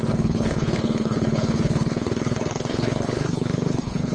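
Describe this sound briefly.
Predator 212 Hemi single-cylinder four-stroke engine on a Coleman CT100U mini bike, running under way at a fairly steady throttle. There are a few brief dips in the engine note.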